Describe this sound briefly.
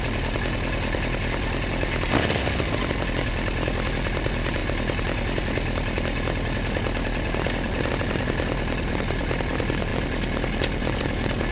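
Motorcycle engine running steadily at low revs.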